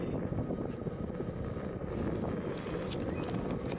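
Boosted electric skateboard rolling over parking-lot asphalt: a steady rumble of wheels on rough pavement, mixed with wind rushing over the microphone.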